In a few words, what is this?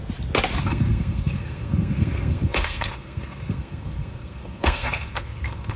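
sledgehammer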